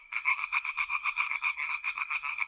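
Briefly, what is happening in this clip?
A frog calling.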